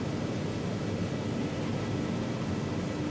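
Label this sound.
background noise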